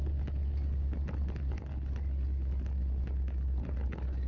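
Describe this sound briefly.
Vespa scooter engines running steadily as a group rides along, heard from one of the scooters.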